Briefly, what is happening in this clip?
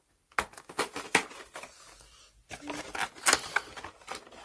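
Cardboard collectible-card box being torn open by hand: a run of sharp clicks and tearing scrapes as the flap and glued seam give way.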